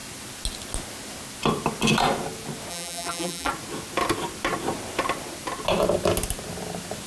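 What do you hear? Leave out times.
Small metallic clicks and taps of a T-handle hex key turning screws into an aluminium gripper profile.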